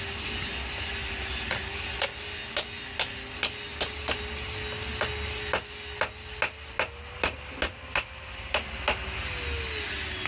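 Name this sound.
hammer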